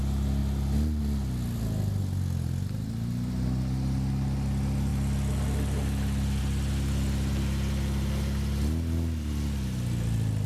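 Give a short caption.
1966 Triumph Spitfire Mk2's four-cylinder engine pulling the car through the gears.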